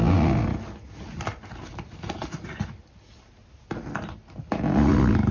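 Zipper on a travel duffel bag being pulled closed, in two pulls: one lasting about a second at the start and another about four and a half seconds in.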